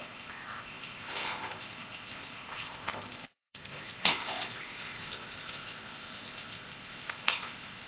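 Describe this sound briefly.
Diced potato, carrot, peas and corn sizzling in oil in a stainless steel pot. A metal ladle scrapes and knocks against the pot now and then as they are stirred.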